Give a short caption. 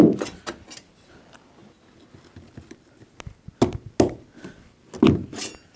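A flat bar prying a metal carpet trim strip up off its nails: a string of sharp metallic clicks, clinks and thunks.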